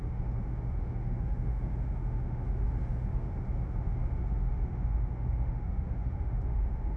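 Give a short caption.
Road noise inside a moving vehicle's cabin on the highway: a steady low rumble of engine and tyres with a faint hum, unchanging throughout.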